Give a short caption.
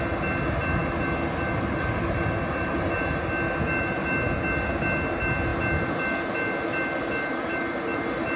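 A railroad grade-crossing warning bell ringing steadily over the diesel engine of a Brandt road-rail truck moving slowly along the track.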